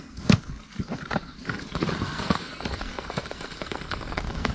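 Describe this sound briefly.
Pro Marine Forsage 320 inflatable boat's PVC hull being handled and rolled up.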